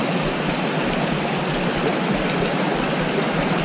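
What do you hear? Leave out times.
Small shallow creek flowing steadily, a soft, even rush of running water.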